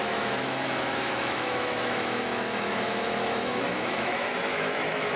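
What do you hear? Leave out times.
Two Buick Grand Nationals' V6 engines running at full throttle down a drag strip, side by side in a head-to-head pass, a steady engine note over a wide hiss.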